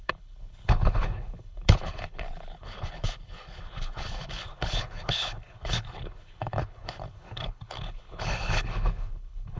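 Handling noise from a handheld camera carried while walking: irregular rubbing and bumping against the microphone over a low rumble.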